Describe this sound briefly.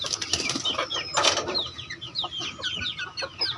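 A flock of kampung (Indonesian native) chickens clucking and calling, with loud bursts of wing-flapping.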